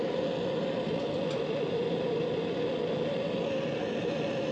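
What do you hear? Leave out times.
Handheld gas blowtorch burning steadily with a loud hiss as it heats a copper soldered joint at a radiator valve.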